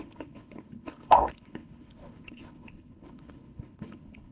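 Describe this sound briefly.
Close-miked eating: a person chewing a mouthful of lime-steamed Asian sea bass, a steady run of small wet mouth clicks and smacks.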